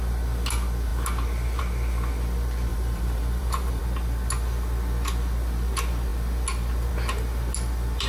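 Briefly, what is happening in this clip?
Hand ratchet clicking and the socket clinking as it runs the main cap bolts down on an LS engine block, in irregular short runs. A steady low hum runs underneath.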